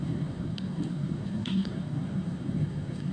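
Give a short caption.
Two young kittens chewing and crunching dry kibble, with three sharp clicks.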